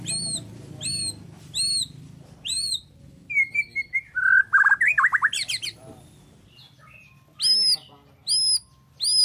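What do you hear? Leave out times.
White-rumped shama (Bornean murai batu) singing: repeated runs of three or four clear, down-slurred whistles.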